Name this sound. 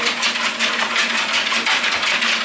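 treadmill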